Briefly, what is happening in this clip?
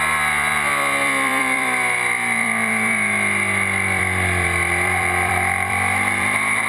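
Suzuki SV650's V-twin engine at track pace, its revs climbing and falling several times as the bike accelerates and slows through the lap. Steady wind and road noise runs underneath.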